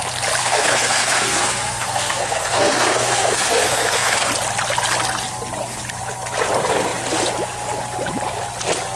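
Water splashing and sloshing as a hand dip net is swept through a fish tank and lifted out, water pouring and dripping back from the mesh, in two spells. A steady low hum runs underneath.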